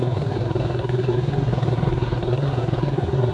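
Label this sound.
boat engine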